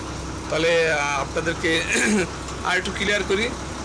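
A man talking over the steady low hum of a double-decker bus engine idling.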